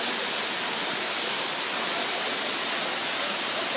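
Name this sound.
waterfall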